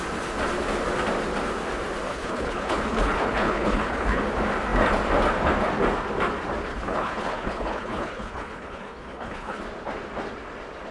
River Dart, Colston Rd, Buckfastleogh, Devon, UK - Landscape01 RiverDart SteamTrain
recorded under the steam railway bridge on the River Dart, Colston Rd, Buckfastleigh